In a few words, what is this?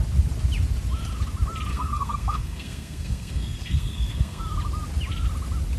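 zebra dove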